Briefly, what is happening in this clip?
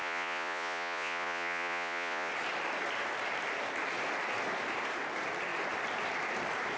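Audience applauding.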